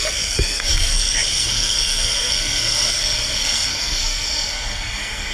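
Zipline trolley pulleys running along the steel cable, a steady high hiss that fades near the end as the ride slows, with wind rumble on the microphone. A knock about half a second in.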